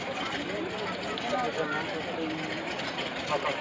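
Indistinct voices talking over a steady low engine hum.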